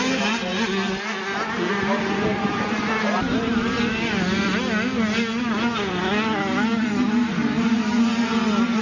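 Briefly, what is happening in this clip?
Several classic 50cc two-stroke motocross bikes racing, their small engines revving up and down and overlapping one another without a break.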